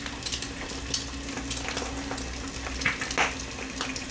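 Eggs frying in oil in a small pan: a steady sizzle with scattered crackles and pops. One sharper click comes about three and a half seconds in.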